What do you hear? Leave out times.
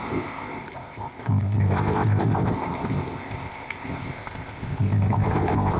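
Scuba diver breathing through a regulator underwater.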